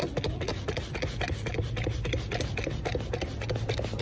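Hand trigger spray bottle squeezed again and again, misting water over the soil in seedling peat pots: a run of quick spritzes, the loudest right at the start.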